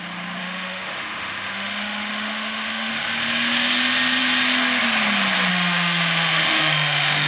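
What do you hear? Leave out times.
Light Pro Stock John Deere pulling tractor's turbocharged diesel engine at full throttle, dragging a weight-transfer sled. A low engine note sits under a loud exhaust and turbo roar.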